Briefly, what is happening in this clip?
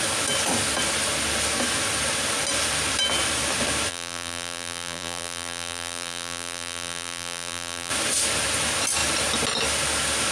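Sautéed cucumber and ground beef sizzling in a frying pan while being stirred with a spatula, with scattered knocks of the spatula against the pan.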